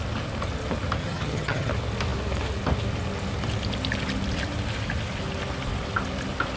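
Light clicks and scrapes of a cleaver cutting into the top of a young green coconut, then coconut water trickling out of the coconut into a plastic jug.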